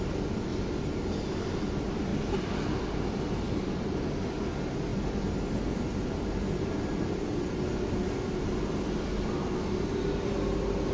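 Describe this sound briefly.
CNC nesting router cutting a board.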